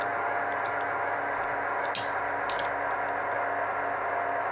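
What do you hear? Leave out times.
H0-scale model freight train running slowly along the layout track: a steady whirring hum with a few short sharp clicks.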